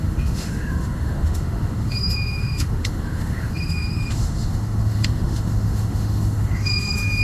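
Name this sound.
pinpointer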